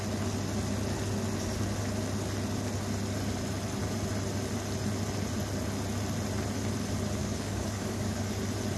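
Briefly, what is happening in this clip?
Chopped tomatoes and green peppers simmering and sizzling in oil in a frying pan.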